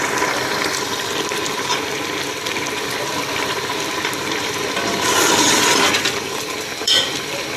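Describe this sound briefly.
A pot of chana dal and chicken cooking down on high heat in an open aluminium pressure cooker, a steady hiss as its water boils off.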